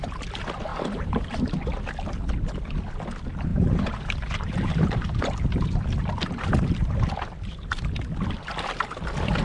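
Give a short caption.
Small waves lapping and splashing against the hull and outrigger of a small wooden outrigger canoe, with wind rumbling on the microphone.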